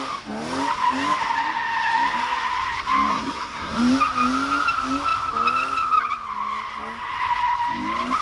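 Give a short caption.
BMW E36 with an M52 straight-six drifting on wet asphalt: the tyres keep up a long, wavering squeal while the engine revs up and down again and again.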